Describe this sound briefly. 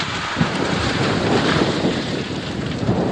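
Thunderstorm wind and rain, a dense steady rushing noise.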